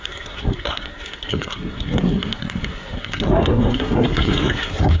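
Choppy water slapping and splashing around a camera held at the surface, with wind buffeting the microphone in irregular surges. Near the end it cuts to a steady low engine hum heard inside a car.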